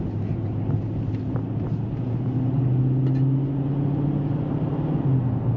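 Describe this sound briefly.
Dodge Charger Scat Pack's 392 (6.4-litre HEMI V8) engine driving on a highway, heard from inside the cabin over steady road rumble.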